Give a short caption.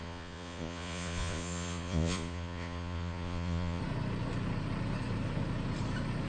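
Diesel engine of a WhiteGMC front-loader garbage truck running hard to power the Heil body's hydraulics while the lift arms cycle over the cab. High metal-on-metal squeals and whines come from the arms.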